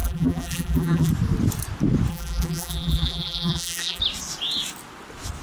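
A songbird sings a rapid, even-pitched trill about halfway through, followed by a few short rising notes. Underneath run louder low thuds and rumble from footsteps and the handheld phone moving as someone walks down a tarmac path.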